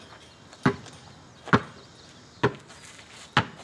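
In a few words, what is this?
basketball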